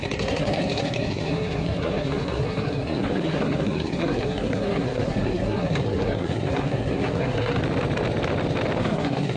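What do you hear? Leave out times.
Motorcycle engine running steadily at road speed, heard from the rider's seat behind the windshield, with rushing wind noise over it.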